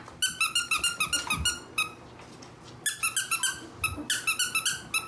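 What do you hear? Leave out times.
A squeaky plush pig toy is squeezed over and over, giving three runs of rapid high squeaks.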